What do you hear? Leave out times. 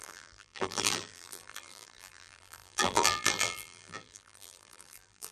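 Metal clothes-rail poles and a stool clattering and clinking as they are loaded into the back of a van. There are three bursts of knocks.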